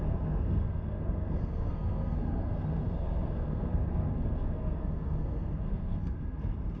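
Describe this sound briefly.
In-cabin sound of a 2022 Daihatsu Rocky's 1.2-litre three-cylinder engine pulling steadily up a climb, with tyre and road rumble.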